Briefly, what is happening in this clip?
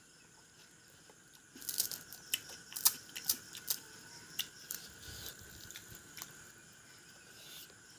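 Hollow pani puri shells cracking and being chewed.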